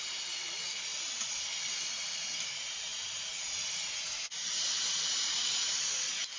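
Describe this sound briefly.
Electric heat gun running against a steel bike frame: a steady rushing blow of air with a high fan whine.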